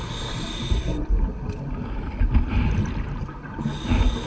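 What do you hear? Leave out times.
A scuba diver breathing through a regulator underwater.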